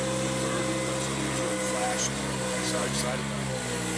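A motor or engine running steadily, a constant hum of several level tones that does not change, with faint speech over it.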